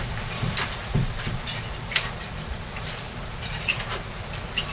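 Handling sounds from a Homelite two-stroke leaf blower that is not running: a knock right at the start, a soft thud about a second in, then faint scattered ticks.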